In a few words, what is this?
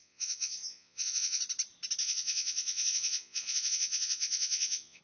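tree sparrow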